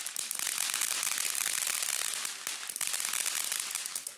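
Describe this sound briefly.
8-inch Volcano Cone firework fountain burning, starting with a softer hiss.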